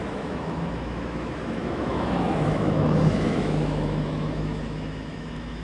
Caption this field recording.
Insects sound, Cicadas sound, Beside the mountain road, Traffic Sound, Very Hot weather, Zoom H2n MS+XY